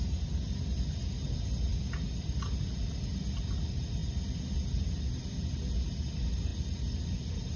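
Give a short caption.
Water running steadily out of a plumbed water line's tubing into a stainless steel sink, a constant splashing hiss.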